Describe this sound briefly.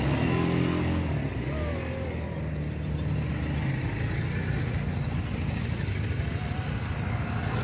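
ATV (quad bike) engines running steadily.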